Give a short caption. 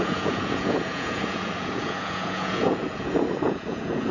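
Kubota crawler combine harvester running as it cuts rice.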